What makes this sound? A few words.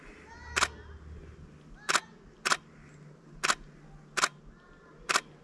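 clicks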